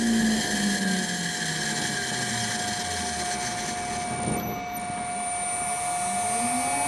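Washing machine's 240 V induction motor spinning free on a variable frequency drive, with a steady high whine. Its hum sinks a little in pitch at first, then climbs steadily in the last few seconds as it speeds up.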